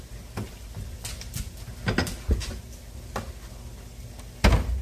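Kitchen handling noise: a run of light knocks and clicks of containers being picked up and set down, a couple of louder clunks a little over two seconds in, and a heavy thump near the end, like a cupboard or fridge door shutting.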